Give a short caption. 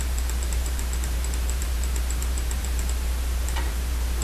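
Steady low electrical hum from the recording setup.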